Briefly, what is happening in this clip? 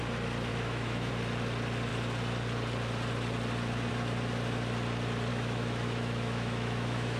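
Single-cylinder Briggs & Stratton Quantum engine on a Craftsman push mower running, its governor spring eased to bring down an rpm that was too high.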